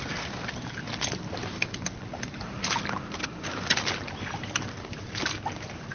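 Footsteps through wet swamp ground: irregular swishing and splashing steps in shallow water and leaf litter, about one or two a second.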